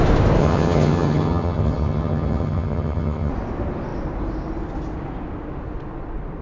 Frankfurt Airport (FRA), Frankfurt am Main, Deutschland - Escelator noises
Since the airport is quite empty during the Corona times, the sound of the escalators became more audible -